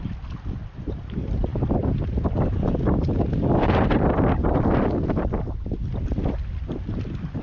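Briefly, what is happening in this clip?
Strong wind buffeting the microphone.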